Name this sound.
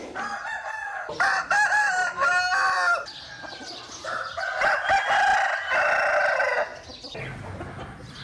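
rooster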